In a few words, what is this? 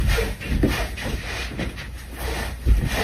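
footsteps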